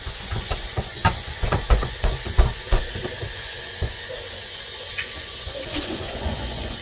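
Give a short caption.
Kitchen tap running into a sink, with repeated knocks and clatters of dishes in the basin.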